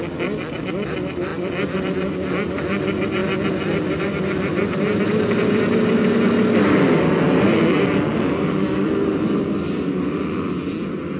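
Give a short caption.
Several motocross dirt bike engines running and revving together.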